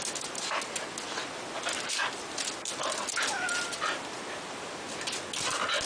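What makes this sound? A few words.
dog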